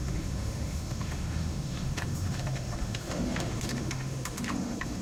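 Small plastic clicks and taps from a toy concrete mixer truck being handled and turned in the hands. The clicks come in a quick, irregular cluster in the second half.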